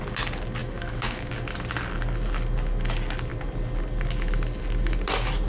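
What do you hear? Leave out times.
Packaging of a baseball card pack being torn and pulled open by hand: crinkling with several sharp crackles, over a steady low hum.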